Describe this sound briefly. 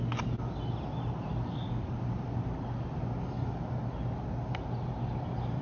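Steady low outdoor background hum, with a few faint short clicks and high chirps.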